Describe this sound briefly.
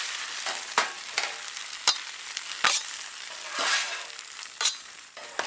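Sliced potatoes and onions sizzling in oil on a steel flat-top griddle.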